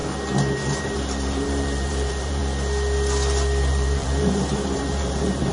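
Cordless stick vacuum with a motorised brush bar running steadily as it sucks up loose debris from a glass surface: a continuous motor hum with a faint, even hiss of air.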